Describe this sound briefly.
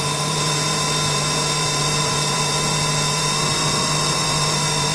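Steady electrical hum over quiet room tone, with a few faint, steady high-pitched tones.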